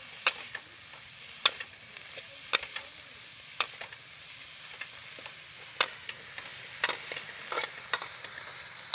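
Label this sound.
wok stir-frying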